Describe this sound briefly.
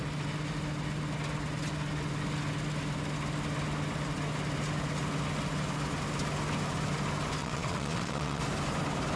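A 1985 Claas Dominator 96 combine harvester running while cutting barley: a steady engine drone under the mechanical rush of the header and threshing gear.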